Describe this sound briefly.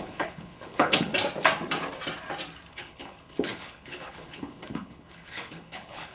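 A Ragdoll kitten at play.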